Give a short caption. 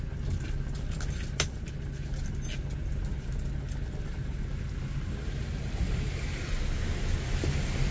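Motorbike engine running steadily on the move.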